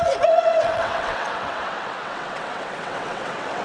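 A man's voice imitating a nervous big truck: a held, wavering high-pitched whine that stops about a second in. Then comes a steady wash of crowd laughter and applause.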